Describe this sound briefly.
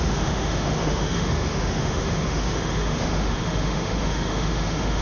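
Steady low rumble of outdoor background noise.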